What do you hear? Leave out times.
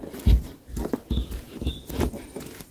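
Footsteps on a paved road, mixed with close rustling and knocks from the phone being handled while walking. The sounds come irregularly rather than in a steady rhythm.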